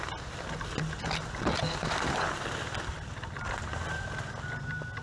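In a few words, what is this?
footsteps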